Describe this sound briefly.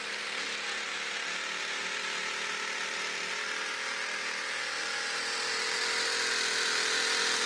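A modified pulling tractor's V8 engine running hard at high revs through open vertical exhaust pipes as it pulls down the track. Its pitch holds nearly steady and it grows steadily louder.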